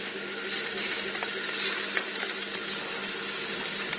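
Automatic vinyl roll lathe slitter running, its circular blade cutting a spinning log of vinyl tape into narrow rolls: a steady machine hum under a hiss, with a few faint ticks about halfway through.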